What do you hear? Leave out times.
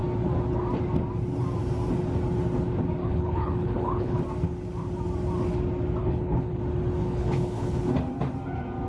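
A Tokyu Setagaya Line tram running on its rails.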